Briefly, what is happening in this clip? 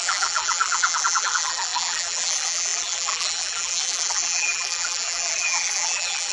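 Outdoor birdsong over a steady, high, insect-like hiss with a repeating chirp.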